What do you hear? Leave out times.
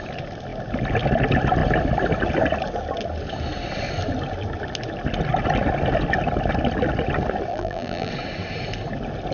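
Scuba diver's regulator breathing heard underwater.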